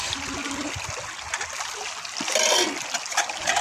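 Shallow stream trickling over stones while metal cookware is rinsed in it, with one brief louder clatter of a pot about two and a half seconds in.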